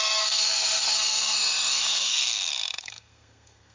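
Handheld electric bone saw running as it cuts through a cadaver's sacrum, a steady high whine over a grinding noise. Its pitch drops and it winds down to a stop about three seconds in.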